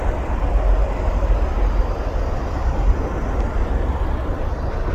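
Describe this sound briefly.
Steady low rumble and hiss of outdoor background noise.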